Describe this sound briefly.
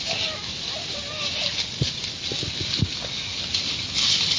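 Goats and a child walking over a slope of dry fallen leaves: quiet, scattered rustles and sharp snaps of hooves and feet in the leaf litter.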